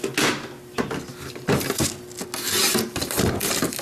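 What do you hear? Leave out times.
Clear plastic wrapping crinkling as metal trading-card tins are handled, with scattered sharp clicks and knocks of the tin and its lid.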